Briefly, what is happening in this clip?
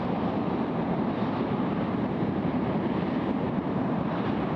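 J-2X liquid-hydrogen/liquid-oxygen rocket engine firing steadily on a test stand: a continuous rushing noise that holds the same level throughout.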